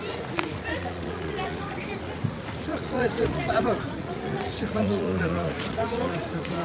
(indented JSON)
{
  "title": "Av. Capart, Jette, Belgique - Flea market ambience",
  "date": "2022-05-26 13:30:00",
  "description": "Ambiance brocante.\nTech Note : SP-TFB-2 binaural microphones → Olympus LS5, listen with headphones.",
  "latitude": "50.89",
  "longitude": "4.32",
  "altitude": "40",
  "timezone": "Europe/Brussels"
}